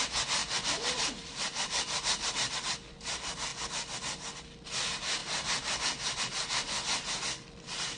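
Crushed graham crackers rubbed by hand against a stainless steel mesh sieve: a rapid rhythmic rasping scrape. It comes in runs broken by brief pauses.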